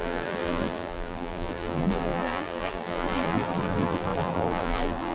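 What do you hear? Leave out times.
Small waves washing over a rocky shoreline, with wind buffeting the microphone.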